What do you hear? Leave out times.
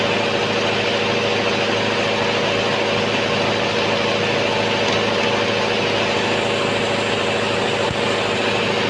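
Band sawmill running steadily as its blade saws through a sengon (albasia) log, a continuous machine drone mixed with the hiss of the cut.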